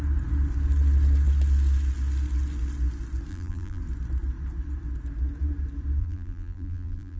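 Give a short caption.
Borla aftermarket exhaust on a 2013 Hyundai Veloster Turbo's 1.6-litre turbocharged four-cylinder, giving a deep steady rumble while the car is driven.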